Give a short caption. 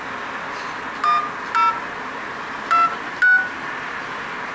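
Phone number being dialed on a touch-tone keypad: ten short two-tone beeps in quick groups.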